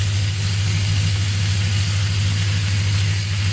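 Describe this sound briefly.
Goat and chicken pieces sizzling steadily as they fry in oil in a double-sided grill pan, with a steady low hum underneath.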